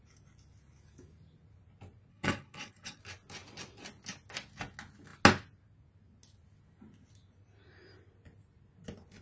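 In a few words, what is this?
screwdriver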